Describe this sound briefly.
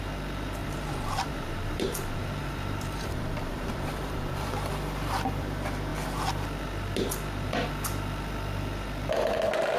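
Steady low hum with scattered light clicks and taps of hand work.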